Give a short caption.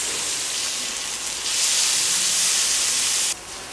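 Marinated fish fillets sizzling on a hot ridged grill pan.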